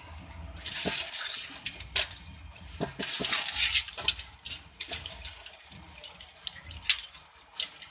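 Shallow water splashing and sloshing as a hand stirs and scoops among live crabs in a tub, with irregular clicks. The splashing is busiest in the first half, and a single sharp click comes about seven seconds in.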